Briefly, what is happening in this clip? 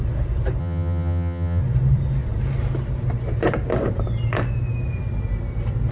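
Ratchet wrench on an extension and 10 mm socket working the battery hold-down bracket bolt.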